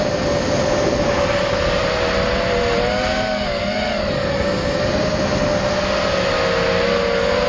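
FPV racing drone's electric motors and propellers whining steadily, several close tones together, with the pitch wavering up and down as the throttle changes.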